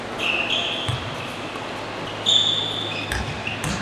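Basketball bouncing on a gym floor, three thumps, among high-pitched sneaker squeaks from players moving on the court.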